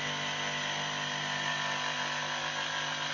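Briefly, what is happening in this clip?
DeWalt 20V XR cordless jigsaw running and cutting through softwood lumber, a steady buzz.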